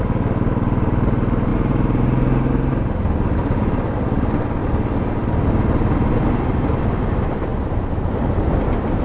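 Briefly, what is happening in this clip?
Motorcycle engine running under way at low speed, its pitch stepping up and down a few times as the throttle changes.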